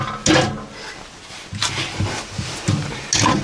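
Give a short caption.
Pieces of split firewood knocking and clattering as they are set down and stacked into a metal drum stove.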